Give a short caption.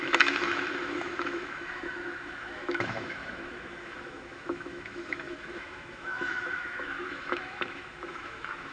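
Ice hockey skates swishing and scraping on the ice.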